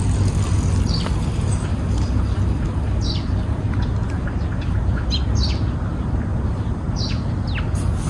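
Small birds chirping in short, high calls that drop in pitch, several scattered through, over a steady low rumble of outdoor background noise.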